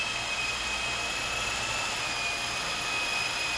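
Art-Tech 400-class coaxial RC helicopter hovering: the steady high-pitched whine of its battery-powered electric motors and twin rotors, dipping slightly in pitch about two and a half seconds in.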